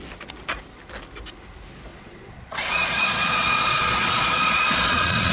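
A few faint clicks, then about halfway through the F-16C's engine start begins abruptly: a loud, high whine of several steady tones from the jet fuel starter spinning the engine up, growing louder toward the end.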